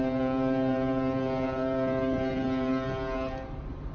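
Ship's horn sounding one long, steady, deep blast that cuts off about three and a half seconds in, leaving wind on the microphone.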